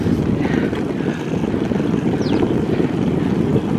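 Steady low rumble of wind buffeting the microphone of a camera on a moving bicycle, with two faint high chirps about halfway through.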